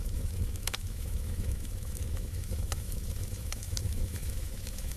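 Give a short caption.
Wood fire burning in a fireplace: a steady low rumble and hiss of the flames, with scattered sharp crackles and pops from the burning logs.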